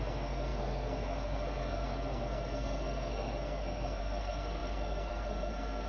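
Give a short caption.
EMD SD70ACE diesel-electric locomotive sitting at high idle.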